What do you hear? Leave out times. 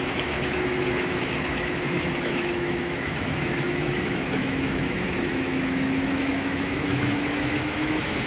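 Märklin model trains running on the layout's track: a steady rushing of wheels on rails with the humming of the locomotive motors, whose pitch wavers and shifts as they run.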